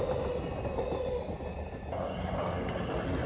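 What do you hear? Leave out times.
Amtrak passenger train passing, hauled by a diesel locomotive.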